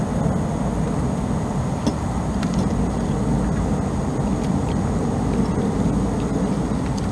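Steady low background rumble, with a few faint short clicks.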